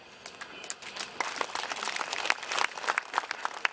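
Audience applauding. The clapping starts thin and swells over the first second and a half into a full, dense round.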